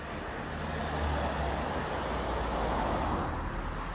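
A road vehicle driving past, its tyre and engine noise swelling to a peak around the middle and fading near the end.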